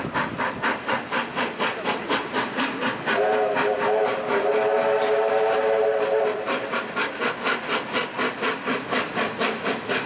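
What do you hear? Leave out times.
Steam locomotive working toward the camera.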